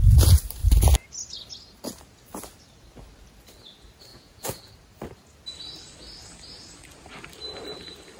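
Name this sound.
footsteps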